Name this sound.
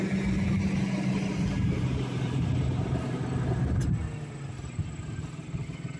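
engine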